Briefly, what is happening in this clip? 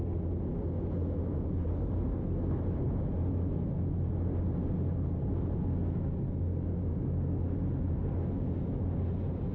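Freight train rolling along, heard from aboard one of its cars: a loud, steady rumble of wheels and car body.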